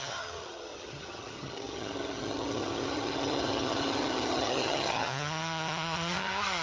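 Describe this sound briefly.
Two-stroke chainsaw limbing a felled conifer.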